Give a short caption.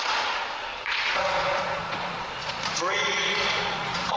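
Badminton doubles rallies: rackets strike the shuttlecock in a string of sharp hits, with voices and shouts around the court.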